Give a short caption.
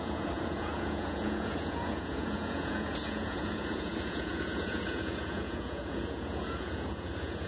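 Union Pacific freight train passing.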